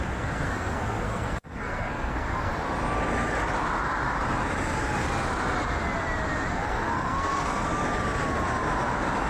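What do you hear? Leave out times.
Steady city street traffic noise.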